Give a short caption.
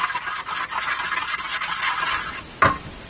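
Metal spoon stirring baking soda into water in a clear plastic tray.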